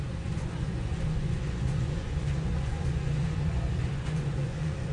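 Steady low rumble of background noise, growing slightly louder over the first couple of seconds, with no speech.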